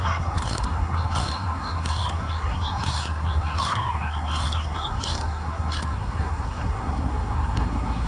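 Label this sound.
fishing reel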